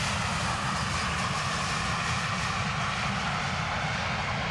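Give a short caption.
Airbus A321 airliner's jet engines during landing and rollout.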